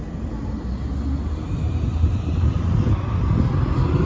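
Low rumble of city trams and street traffic, growing louder, with a short burst of hiss near the end.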